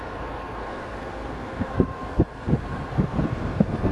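Machinery running steadily with a faint, high, steady whine. About halfway through, a series of irregular, sharp, low knocks begins.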